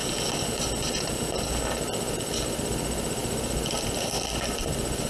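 Pages of a hardcover picture book being turned and the book handled: soft paper rustles and light taps, the sharpest tap about one and a half seconds in.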